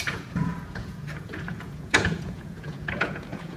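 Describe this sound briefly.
Someone climbing a ladder: about five irregular clunks and knocks as feet and hands land on the metal rungs.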